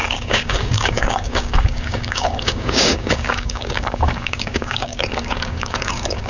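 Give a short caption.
Close-miked chewing of a peeled hard-boiled egg: a steady stream of irregular mouth clicks and biting sounds.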